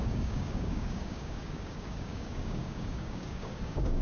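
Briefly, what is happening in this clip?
Thunderstorm sound: steady rain hiss with rolls of thunder swelling several times.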